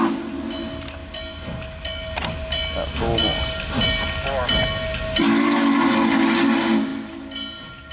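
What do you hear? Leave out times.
The steam whistle of Norfolk & Western Class J 611 sounding a low chord in three blasts: a short one, a brief toot.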